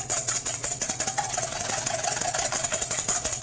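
Wire whisk beating a whole egg in a stainless steel bowl: fast, even strokes of the wires clicking against the metal, with the bowl ringing under them, stopping at the end.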